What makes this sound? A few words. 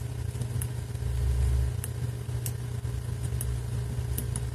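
combination padlock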